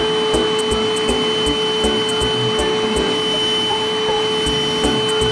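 Deerma VC20 cordless handheld vacuum running steadily with a constant motor whine while its brush nozzle sucks up spilled coffee powder.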